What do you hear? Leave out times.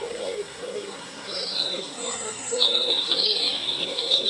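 Birds calling outdoors.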